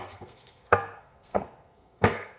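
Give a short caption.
Tarot deck being shuffled by hand.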